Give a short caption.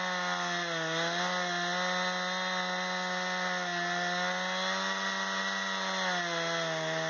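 Two-stroke chainsaw on a chainsaw mill running at high revs as it rips a log lengthwise into a slab.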